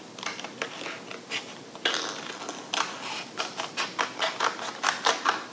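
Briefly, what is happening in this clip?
Scissors cutting through a paper sheet: runs of many short snips, with a couple of brief pauses while the paper is turned.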